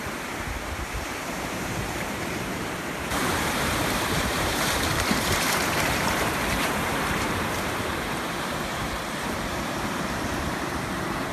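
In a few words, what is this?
ocean waves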